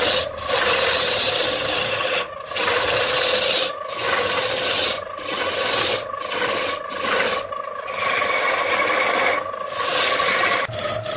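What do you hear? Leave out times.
Electric wood lathe spinning a redwood vase blank while a hand-held turning tool cuts into it: a steady motor hum under a rasping cutting noise that keeps breaking off and starting again as the tool is lifted and set back on the wood.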